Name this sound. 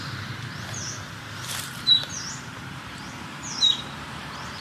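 bird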